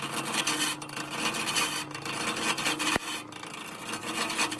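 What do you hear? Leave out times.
Hand chisel cutting into a large log spinning on a wood lathe.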